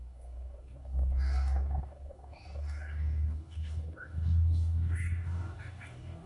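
Wind buffeting a phone microphone in gusts, a deep rumble that swells and fades several times, with faint wavering high calls over it.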